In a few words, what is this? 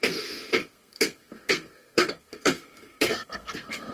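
footsteps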